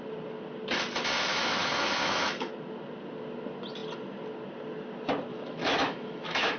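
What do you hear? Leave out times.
Clanks and knocks of a steel bracket, locking pliers and a welding ground clamp being handled on a diamond-plate steel table, over a steady hum.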